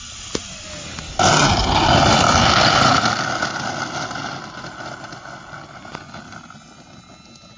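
Electric motor and propeller of an E-flite Cessna 150 Carbon-Z model plane throttled up sharply about one and a half seconds in: a steady whine over a rush of air. It then winds down and fades over the next few seconds.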